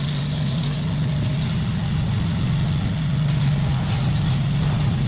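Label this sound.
tractor engine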